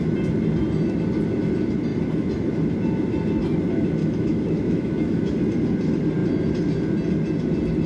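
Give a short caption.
Cabin noise of a Boeing 737-800 moving on the ground: the steady low hum of its CFM56 jet engines with the rolling rumble of the airframe and landing gear, even in level throughout.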